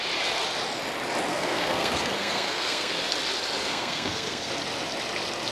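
Water from a hose spray nozzle hissing and splashing onto a car's painted hood, rinsing off wet-sanding residue. The spray comes on just as it begins and then runs steadily.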